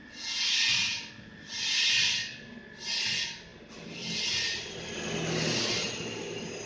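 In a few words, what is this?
press machine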